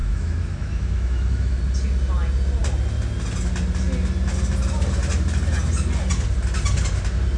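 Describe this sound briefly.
DAF DB250 double-decker bus heard from the upper deck.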